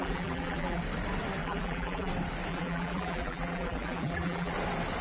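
A vehicle driving over a rough gravel and rock road: a steady low engine hum under the crunching noise of tyres on loose stones, with a few faint knocks.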